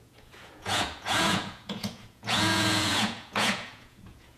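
Cordless drill driving a screw through a wooden board into the wall in start-stop trigger runs: two short runs, a steady run of about a second, then a brief blip near the end.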